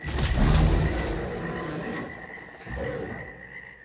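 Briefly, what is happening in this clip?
Sound-designed dinosaur jungle ambience: a steady high insect drone.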